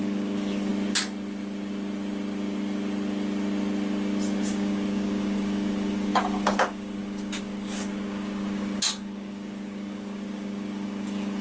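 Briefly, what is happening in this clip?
A steady electrical hum with a few sharp clicks.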